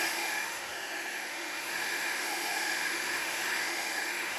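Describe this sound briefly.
Revlon 500-watt styling-brush hair dryer running steadily, a rush of air with a constant motor whine.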